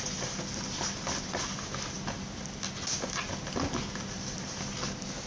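Hands pressing and stretching pizza dough out in a pan: faint soft pats and light taps, with a few slightly louder ones around the middle.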